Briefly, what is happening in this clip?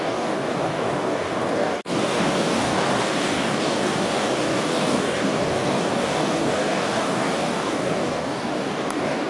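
Ocean surf: waves breaking on a sandy beach, a steady even rush of noise.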